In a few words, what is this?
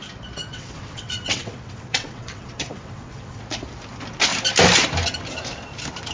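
knocks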